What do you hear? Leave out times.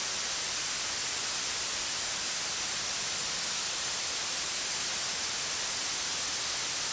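7-tonne-class liquid rocket engine for the Korean launch vehicle's third stage firing on a test stand: a loud, steady, hissing rush of exhaust noise, unchanging throughout.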